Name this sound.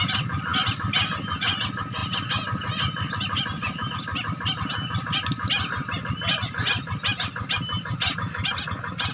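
birds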